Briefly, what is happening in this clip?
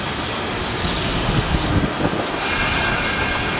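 Electric commuter train sounds at a station.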